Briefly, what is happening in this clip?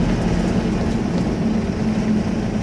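Steady engine hum and road noise of a motor vehicle cruising at constant speed on a paved road.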